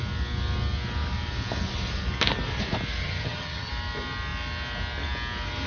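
Steady low electrical buzz with many fine tones over a low hum, with one faint click about two seconds in.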